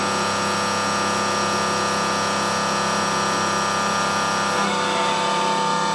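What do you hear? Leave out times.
Optimum Opti F100 TC CNC milling machine running, a steady whine of several pitches.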